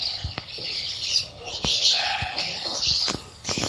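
Small birds chirping steadily in the background, with a few sharp knocks, the loudest about three seconds in and a quick pair just after.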